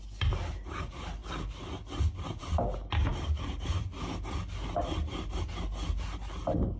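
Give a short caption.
Hands patting, pressing and rubbing a sheet of pastry dough flat on a floured stone countertop.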